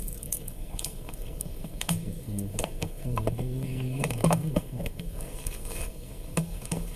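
Dry twigs crackling and snapping in a small open wood fire, giving sharp irregular pops and clicks about once or twice a second.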